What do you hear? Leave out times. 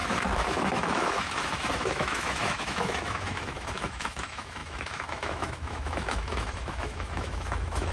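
Rain pattering on the fabric of a rooftop tent, heard from inside as a dense, irregular crackle of drops that gradually fades.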